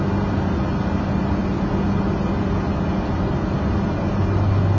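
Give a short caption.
Aircraft cabin noise in flight.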